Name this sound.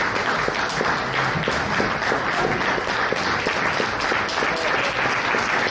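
audience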